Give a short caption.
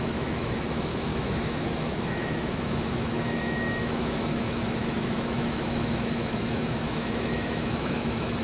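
CNC router running with steady machine noise.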